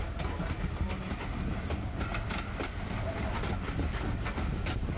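Ride noise of a steam-hauled passenger train heard from on board: a steady low rumble of the carriage running along the track, with irregular sharp clicks of the wheels on the rails.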